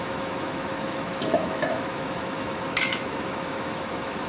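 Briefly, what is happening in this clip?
Inverter arc welders running with a steady fan hiss and a faint steady whine.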